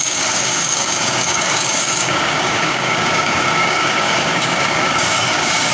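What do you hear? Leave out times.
Wood lathe spinning a wooden blank while a hand-held turning chisel shaves it.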